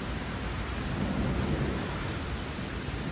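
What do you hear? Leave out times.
Steady rain falling during a thunderstorm.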